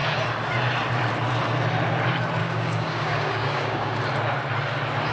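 Hawker Hurricanes flying past in formation, their Rolls-Royce Merlin V12 piston engines running with a steady, unbroken engine note.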